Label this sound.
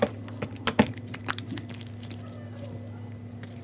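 slime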